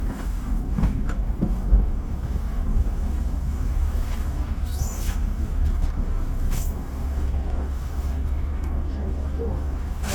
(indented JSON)
{
  "title": "Quiet Train in Suffolk, UK",
  "date": "2022-02-08 13:40:00",
  "description": "Another experiment with long recordings. This one is a local train ride in real time through sleepy Suffolk from Woodbridge to Saxmundham. There are voices, announcements and train sounds ending with passengers leaving the train and suitcases being trundled along the pavement in Saxmundham.\nRecorded with a MixPre 6 II and two Sennheiser MKH 8020s in a rucksack.",
  "latitude": "52.09",
  "longitude": "1.32",
  "altitude": "2",
  "timezone": "Europe/London"
}